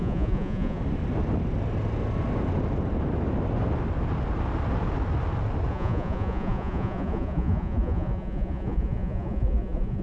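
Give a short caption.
Alfa Romeo Spider driving, heard as a steady rumble of wind buffeting the camera's microphone over the car's running and road noise.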